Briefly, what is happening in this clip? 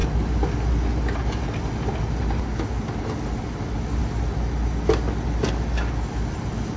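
Sharp, irregular clicks and snaps of crimped spade connectors being pulled off and pushed onto a single-pole AC contactor's terminals with pliers, over a steady low rumble.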